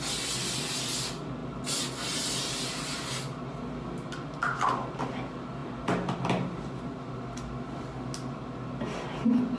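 Aerosol spray can sprayed onto braided hair in two hissing bursts, each about a second and a half long, in the first few seconds. A few light clicks and knocks of handling follow.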